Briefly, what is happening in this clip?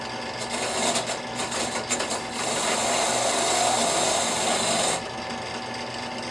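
A wire wheel spun by a small benchtop drill press, brushing the forge scale off a hardened steel hatchet head held against it in pliers.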